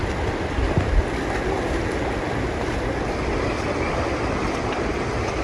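The Soča river flowing steadily over its shallow stony bed, an even rushing of water, with a couple of low bumps about a second in.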